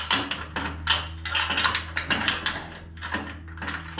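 Rapid, irregular metallic clicking and scraping as a chrome Cobra exhaust pipe is worked by hand onto a motorcycle's exhaust studs. A steady low hum runs underneath.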